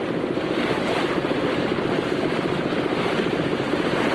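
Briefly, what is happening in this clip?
A boat's engine running at a steady drone, with water rushing along the hull and wind on the microphone.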